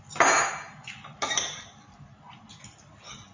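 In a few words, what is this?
cutlery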